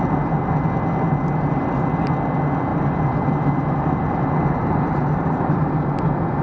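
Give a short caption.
Steady cabin drone of a Boeing 737-800 in flight, heard from a window seat, with a few faint clicks.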